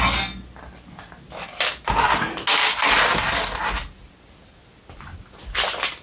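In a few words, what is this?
plastic packaging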